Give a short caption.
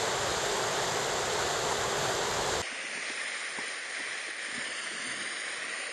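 Mountain stream water rushing over rocks, a steady rushing noise.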